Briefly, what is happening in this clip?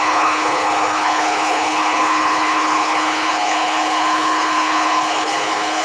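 Comeup electric winch running steadily on a test after its service and bearing replacement: a continuous motor-and-gear whine at one fixed pitch.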